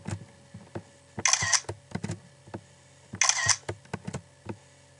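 Mac OS X screenshot camera-shutter sound, played twice about two seconds apart, with a third one starting at the very end. Light clicks fall in between.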